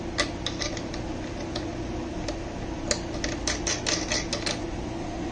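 Small metal clicks and taps from a screw and terminal hardware being handled and fitted on a metal-cased power inverter, a few about half a second in and a quicker cluster from about three seconds, over a steady low hum.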